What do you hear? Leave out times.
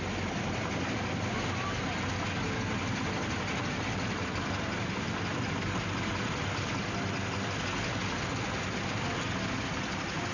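Several tractor engines running and idling together in a steady low drone, with people's voices over them.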